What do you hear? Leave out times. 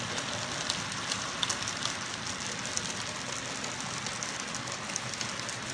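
Model railway diesel locomotive hauling a long train of mail vans, with a steady low motor hum and a rapid patter of wheels clicking over the track and rail joints.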